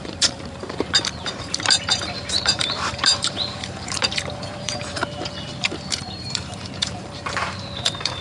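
People eating fried chicken pieces held in their hands: scattered sharp clicks of chewing and lip smacking, irregular and of varying loudness, the loudest a little under three and a half seconds in.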